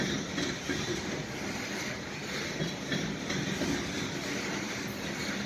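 Loaded coal hopper cars rolling past: the steady noise of steel wheels on the rails, with short knocks now and then.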